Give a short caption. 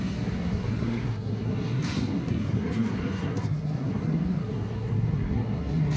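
Steady low mechanical rumble, like a motor vehicle engine running.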